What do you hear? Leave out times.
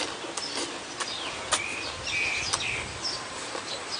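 A person chewing a mouthful of raw meat wrapped in leafy greens, with many short wet mouth clicks and smacks.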